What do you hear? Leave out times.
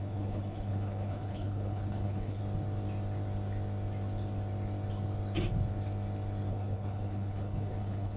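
Steady low machine hum with several unchanging tones, from the running pump and plumbing equipment of an aquarium tank.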